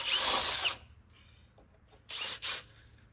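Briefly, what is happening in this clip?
Cordless drill boring into a wooden board, its motor whining up and down with each trigger pull.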